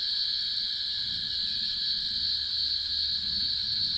油茶園, 魚池鄉五城村, Nantou County - Birds and Cicada sounds
early morning, Birds and Cicada sounds
Nantou County, Yuchi Township, 華龍巷43號, 8 June 2016